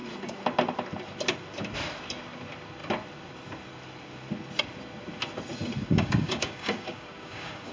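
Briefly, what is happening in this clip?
Irregular clicks, taps and light knocks of latch cables and rods being worked by hand inside the steel rear cargo door of a Ford E350 van.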